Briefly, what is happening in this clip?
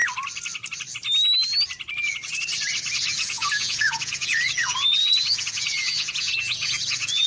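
Recorded songbirds singing in a dense mix.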